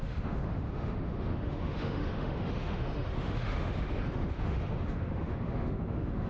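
Wind buffeting the microphone, a steady low rumble throughout.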